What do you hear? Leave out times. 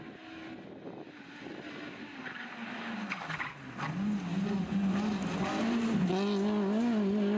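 Honda Civic Type R rally car's four-cylinder engine revving hard at high rpm as it accelerates over loose gravel, with brief dips in pitch at gear changes.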